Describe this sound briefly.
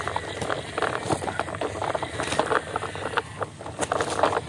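Plastic toy truck rolling over dry, cracked dirt.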